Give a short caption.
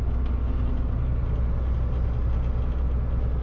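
New Holland TC56 combine harvester's diesel engine running steadily at low speed while the combine manoeuvres, heard from inside the cab as an even low drone.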